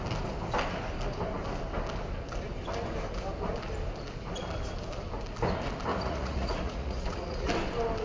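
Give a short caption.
Boxing bout in an arena: boxers' footwork on the ring canvas and gloves landing, heard as scattered sharp knocks, over shouting voices from around the ring.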